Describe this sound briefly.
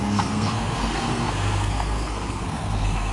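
Steady noise like trickling or running water.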